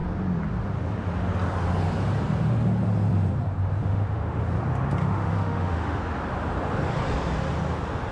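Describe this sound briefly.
Road traffic on a busy avenue: cars and motorcycles driving past in a continuous stream, their engine hum and tyre noise swelling and fading as vehicles go by.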